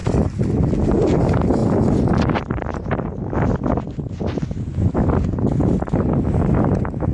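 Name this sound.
wind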